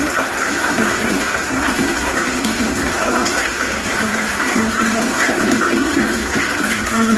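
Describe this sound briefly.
Water running and splashing steadily while a dog is bathed.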